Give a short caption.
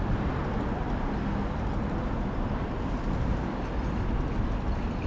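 Steady city road traffic noise, a continuous low rumble of motor vehicles on the street.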